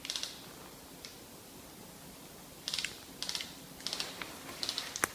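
Near quiet, broken by scattered faint crackles and rustles of slow, careful steps through forest undergrowth, a few clustered in the second half.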